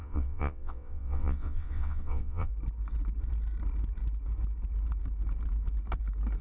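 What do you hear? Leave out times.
Mountain bike ridden over a rough dirt singletrack, heard through a camera riding on the bike: a heavy, steady low rumble of wind and trail vibration on the microphone with a constant clatter of knocks and rattles from the bumps.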